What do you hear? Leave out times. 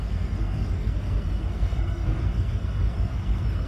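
Diesel locomotive engine rumbling steadily as it hauls a train of tank wagons past at close range.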